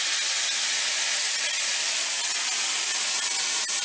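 A nest of noodles deep-frying in hot oil in a cast-iron skillet: a steady sizzling hiss.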